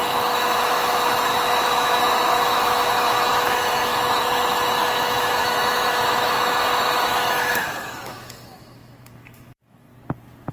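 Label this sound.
heat gun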